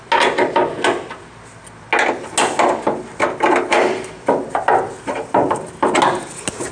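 Clusters of sharp metallic knocks and rattles as a loosened hood hinge on a 1967–72 Chevy truck is bumped upward into a new position. The hood shifts about an eighth of an inch on the hinge.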